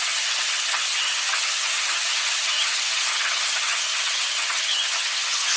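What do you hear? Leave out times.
Flour-coated chicken wings deep-frying in hot oil, a loud, steady sizzle.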